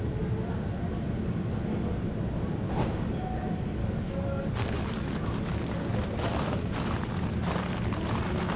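Supermarket interior ambience: a steady low hum with faint background voices, and a crackling, rustling noise joining in from about four seconds in.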